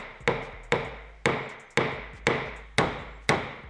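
A small hammer taps a plastic knockdown punch against a car door's sheet metal in steady, even strokes, about two sharp taps a second, each with a short ring. This is paintless dent repair: the metal around a door ding is being tapped level.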